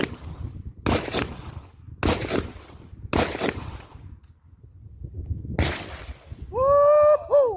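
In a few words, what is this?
shotgun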